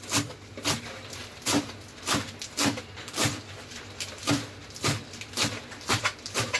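Cleaver chopping choy sum stalks and leaves on a plastic cutting board: a steady series of sharp knife knocks, about two a second.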